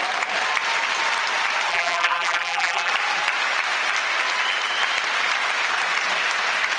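Large audience applauding steadily after a punchline, a dense wash of many hands clapping.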